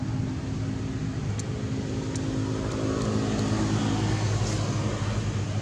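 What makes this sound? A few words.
vehicle engine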